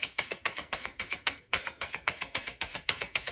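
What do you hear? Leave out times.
A deck of tarot cards being shuffled by hand.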